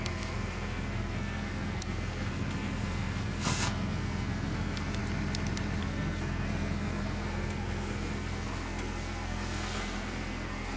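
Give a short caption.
Case IH Puma 155 tractor's six-cylinder diesel engine idling steadily, heard from inside the cab.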